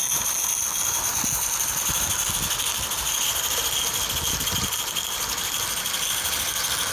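Accucraft Dolgoch live-steam garden locomotive running past with a steady hiss of steam, its train of small tipper skips rattling and clicking over the track. Wind buffets the microphone.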